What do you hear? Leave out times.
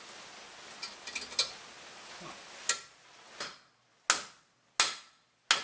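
Hammer blows driving a new wheel-bearing race into the bore of a Ford Festiva front hub, struck through the old race laid upside down as a driver.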